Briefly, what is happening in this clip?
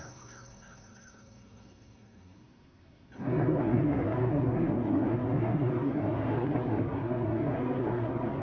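High-pitched insects trilling steadily.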